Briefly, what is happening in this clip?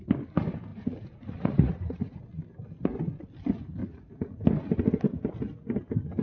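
Distant fireworks and firecrackers going off all across a city.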